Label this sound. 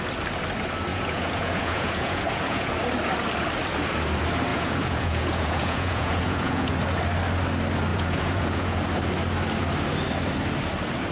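cast net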